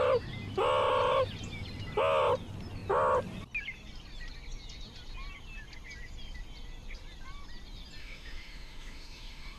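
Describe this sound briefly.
Small birds chirping and singing.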